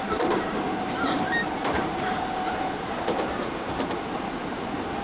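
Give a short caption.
Nagoya Municipal Subway 5050 series train running, heard inside the car: a steady rumble of wheels on rail, broken by a few sharp clacks.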